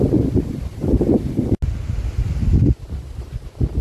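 Wind buffeting a phone's microphone in uneven gusts, with the sound cutting out for an instant just under two seconds in.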